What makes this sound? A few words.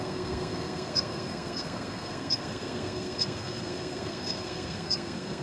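animal chirp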